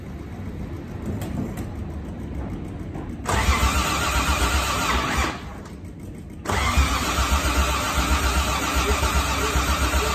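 Starter motor cranking a 1960s Toyota Crown's carbureted six-cylinder engine in two bursts, about two and four seconds long with a short pause between. The starter turns the engine over briskly but the engine does not fire or catch: a no-start, with spark at all six plugs and the fuel level already checked.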